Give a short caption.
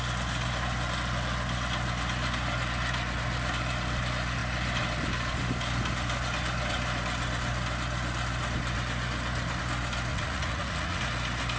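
Kioti DK5010HS tractor's diesel engine running steadily under load as it pulls and drives a Verti-Drain deep-tine aerator.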